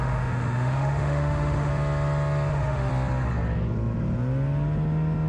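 Snowmobile engine running as the sled is ridden along a snowy trail. Its pitch dips about two and a half seconds in and climbs again a second or so later as the throttle is eased and opened.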